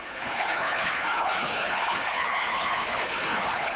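Gymnasium crowd noise during live basketball play: many spectators shouting and cheering at once, swelling in the first half-second and then holding steady.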